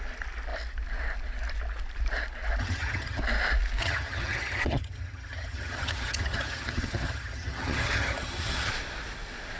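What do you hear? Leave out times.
Seawater rushing and splashing around a longboard riding through surf, with a heavy rumble of water and wind buffeting the action-camera microphone.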